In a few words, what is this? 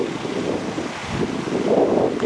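wind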